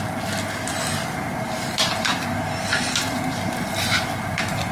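Raw salmon steaks being handled and turned over on a small metal tray: a few faint clicks and taps, the clearest about two seconds in, over quiet room tone.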